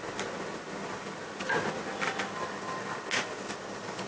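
A few faint clicks as a micro USB cable plug is pushed into a smartphone's port and the phone is handled, the sharpest click a little over three seconds in.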